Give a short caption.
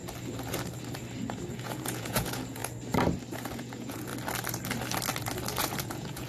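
Plastic cracker-pack wrapper crinkling and tearing as it is opened by hand.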